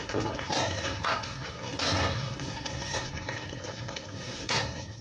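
Cookware knocks: a spoon and a metal lid clacking against a large metal cooking pot. There are about five sharp knocks spread unevenly, the loudest about two seconds in and another near the end.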